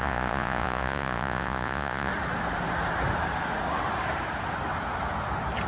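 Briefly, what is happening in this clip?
Steady motor-vehicle noise: a car's engine hum and road rumble.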